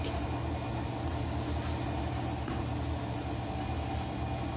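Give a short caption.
A steady low mechanical hum, like a running motor, with a few faint clicks.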